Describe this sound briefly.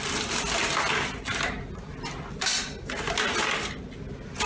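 Thin plastic bag crinkling and rustling as white PVC pipes and elbows are handled and pulled out of it, with light knocks of the plastic pipes against each other.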